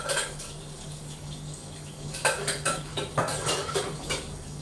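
Metal cooking utensils clinking and knocking against steel pots and pans on a gas stove, in a few short clusters of clatter.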